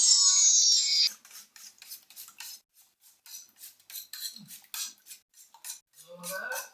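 Spoon beating eggs in a stainless steel bowl: quick, repeated clinks and scrapes of metal on metal. It opens with a loud high hiss lasting about a second and a half.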